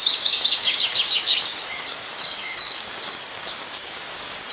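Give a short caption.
Small songbirds singing and chirping, faint and high-pitched.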